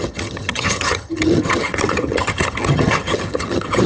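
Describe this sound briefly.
Origami paper crinkling and rustling as hands open out and handle a folded paper bunny, an irregular run of small crackles.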